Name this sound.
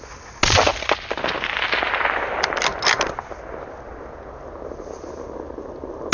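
rifle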